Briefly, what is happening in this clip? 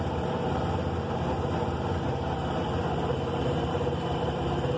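Rover 3.5-litre V8 with a four-barrel carburettor running on its first start, mostly at a steady idle.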